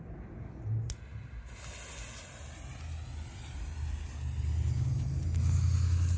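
Burning fuse on a mortar rack loaded with 60g canister shells, hissing and throwing sparks from about one and a half seconds in, over a steady low rumble. The fuse is burning down toward the first shell.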